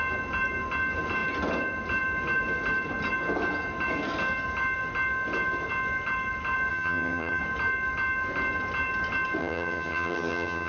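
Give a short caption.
Amtrak Auto Train auto rack cars rolling slowly past, their wheels knocking and rumbling over the rail joints with scattered clicks. A steady high-pitched squeal sits over the rolling noise and does not change.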